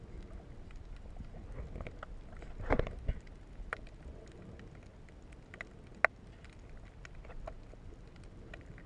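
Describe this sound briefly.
Muffled underwater water noise picked up by a submerged camera, with scattered sharp clicks and a few louder knocks.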